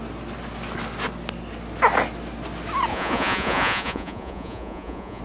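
Newborn baby making a short squeak about one and a half seconds in and a smaller one a second later, followed by about a second of rustling against the bedding.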